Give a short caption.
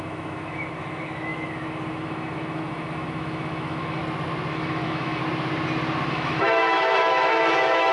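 Approaching CSX diesel locomotive sounding its horn.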